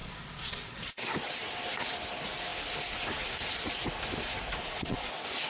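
Scattered soft knocks and scuffs of someone working in loose soil over a steady high hiss. About five seconds in there is one sharp thump as a wooden digging stick strikes the dirt.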